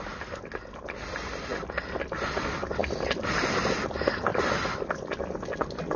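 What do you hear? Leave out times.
A person blowing hard, close to the microphone, on a spoonful of steaming-hot kimchi stew to cool it.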